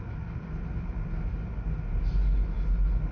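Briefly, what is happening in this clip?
A steady low hum with faint constant higher whines underneath.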